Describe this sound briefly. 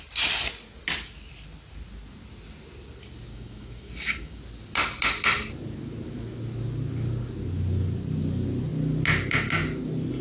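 Hands handling packaged merchandise: bursts of paper and plastic packaging crinkling and rustling.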